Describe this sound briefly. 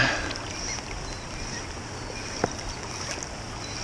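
Steady rain falling on the surface of a trout stream.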